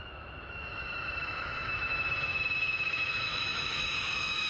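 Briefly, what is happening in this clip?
F-15 fighter jet's twin jet engines on takeoff, a high whine over a low rumble that grows much louder as the jet comes close.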